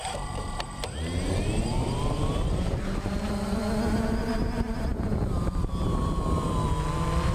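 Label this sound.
drone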